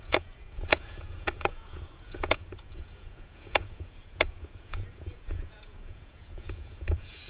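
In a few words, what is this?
airsoft gun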